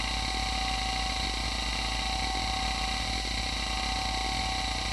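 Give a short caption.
Toshiba MK2024FC 86 MB glass-platter hard drive running a head-seek test: a steady spindle whine over the chatter of the heads seeking.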